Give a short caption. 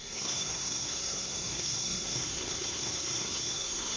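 Cordless drill driving a metal-cutting attachment through a steel roof panel: a few light clicks.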